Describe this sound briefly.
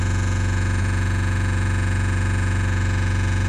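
Steady electrical buzz-hum with many overtones, strongest at its low hum, from the car mirror monitor's built-in speaker.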